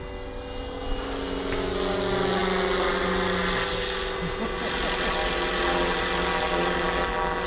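Electric RC helicopter (Gaui Forza) flying overhead: the main rotor and motor give a steady whine that holds one pitch.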